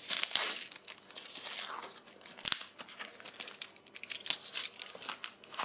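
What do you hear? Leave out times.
Taped newspaper wrapping being slit with a small utility knife and torn and crumpled off a cardboard box: irregular bursts of crinkling and tearing paper.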